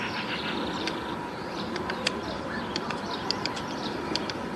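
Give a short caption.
Woodpecker pecking at pine bark in irregular single taps rather than a drumroll, a few of them much louder than the rest. Other birds chirp in the background.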